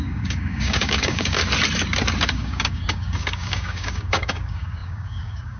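Thin plastic carrier bag rustling and crinkling as a hand rummages in it and pulls out a bunch of bananas, a dense crackle for about two seconds, followed by a single sharp click about four seconds in.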